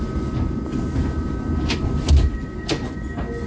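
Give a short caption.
Steady hum of a double-deck regional train standing at a platform, heard from inside the carriage, broken by several sharp knocks and clunks.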